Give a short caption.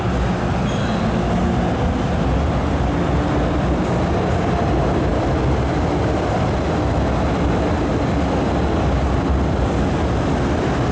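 An MTR M-Train electric multiple unit rolls through an underground station without stopping, a steady rumble of wheels and motors behind platform screen doors.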